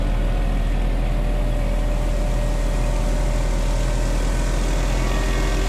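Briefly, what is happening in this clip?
Mack Granite water truck's diesel engine running as the truck drives across a gravel yard.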